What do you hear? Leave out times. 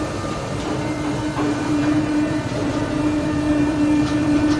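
Footsteps on a hard floor.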